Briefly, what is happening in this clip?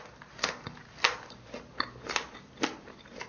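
Mouth chewing a bite of candied apple tanghulu, its hard sugar shell crunching in many sharp cracks.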